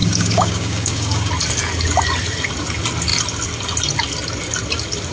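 Pond water dripping and splashing lightly as a red-breasted parakeet dips its head in to bathe: scattered small plinks and drips, over a faint low hum in the first half.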